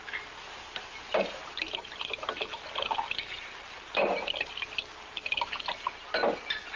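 Scotch being poured at a drinks tray: glass decanter and tumblers clinking, with three sharper clinks spread through and smaller glassy ticks and liquid running between them.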